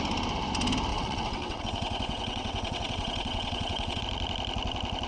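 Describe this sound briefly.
Knocks and rattles over a low rumble.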